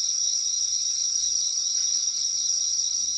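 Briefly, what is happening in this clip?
Insect chorus: a steady, high, rapidly pulsing trill.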